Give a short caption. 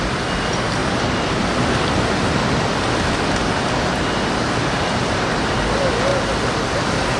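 Steady noise of wind and rain.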